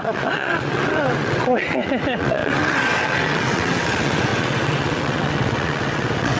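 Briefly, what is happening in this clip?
Motorbike engine and road noise heard from the pillion seat while riding along a city street, a steady hum under an even rush.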